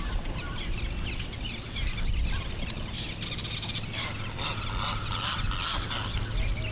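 Outdoor birdsong with many small birds chirping, and a louder honking fowl call, goose- or duck-like, repeated several times around the middle.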